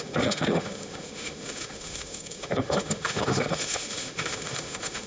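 A makeup brush loaded with black wash dabbing onto playmat-foam pieces: two short runs of quick soft taps, one right at the start and another about three seconds in.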